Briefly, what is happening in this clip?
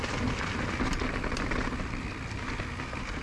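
Mountain bike (a 2022 Nukeproof Dissent Comp) riding down a rough bike-park trail: tyres rolling over dirt and rock under a steady rushing noise.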